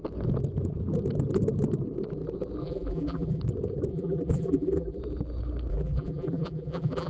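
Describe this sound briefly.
Diver's breathing heard underwater through a camera housing: a steady low rumble of regulator breathing and exhaled bubbles.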